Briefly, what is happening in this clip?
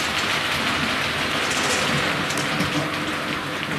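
Model train running on layout track: a steady rattling hiss of wheels on rail joints and points.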